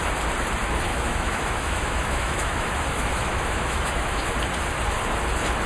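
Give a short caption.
Steady rain falling: an even, unbroken hiss with no thunder.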